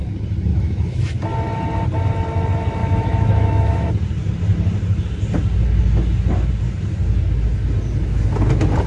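Canon G1000 inkjet printer's motors running through their power-on initialization: a whine with a steady pitch from about 1.3 to 4 seconds in, then a lower mechanical rumble with a few clicks of the carriage and feed mechanism.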